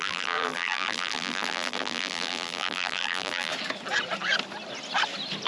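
Caged poultry calling: many short calls overlapping, busiest in the first second and again about three seconds in, with one loud call near the end.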